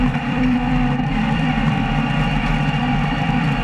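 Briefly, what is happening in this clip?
Opel Astra GSi rally car's four-cylinder engine heard from inside the cabin, driven hard with its revs rising and falling repeatedly, over the steady rumble of tyres on gravel.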